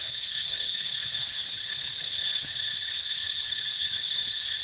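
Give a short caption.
Steady, high-pitched chorus of insects: a dense buzzing drone in several layers, pulsing finely and holding without a break.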